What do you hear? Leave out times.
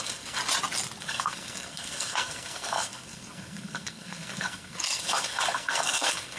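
Plastic packaging crinkling and rustling in irregular bursts as small items are pulled out and unwrapped, with a few sharp clicks.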